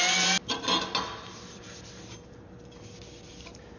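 Handheld power tool running at full speed on steel, a steady whine over a harsh hiss, as rust and dirt are cleaned off the metal; it cuts off about half a second in, followed by two sharp knocks of the tool being set down and then a quiet faint hum.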